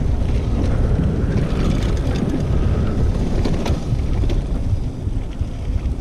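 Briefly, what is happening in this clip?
Mountain bike riding fast down a dirt singletrack: a steady low rumble of tyres on dirt.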